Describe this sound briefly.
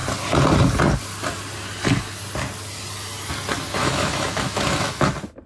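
Vacuum cleaner running with a steady hiss and low hum.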